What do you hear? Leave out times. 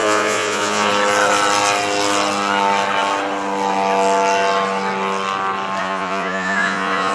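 Engine and propeller of a large radio-controlled scale Pitts Model 12 biplane flying aerobatics.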